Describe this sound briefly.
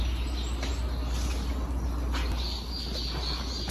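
Outdoor ambience among trees: faint bird chirps over a low steady rumble.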